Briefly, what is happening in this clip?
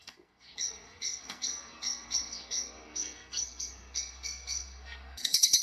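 Lovebirds calling: a run of sharp, high chirps and shrieks.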